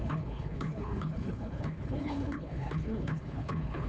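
Heavy cleaver chopping chicken through flesh and bone onto a wooden chopping block, in sharp, irregular chops about two or three a second.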